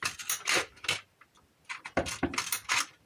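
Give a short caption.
Scissors snipping into plastic bottle pieces: a run of sharp clicks in three groups with short pauses between.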